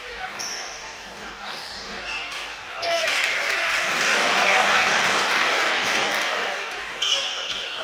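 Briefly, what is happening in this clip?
Basketball game sounds in a gym hall: a ball bouncing on the hardwood and sneakers squeaking.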